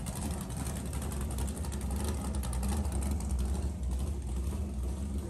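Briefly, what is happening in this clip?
LS V8 engine in a jet boat running on its trailer through open zoomie headers, a loud steady idle that swells and eases a little.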